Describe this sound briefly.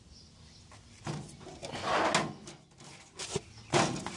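Drawers of a steel Craftsman tool chest being pulled open and pushed shut one after another, each slide ending in a knock of metal on metal.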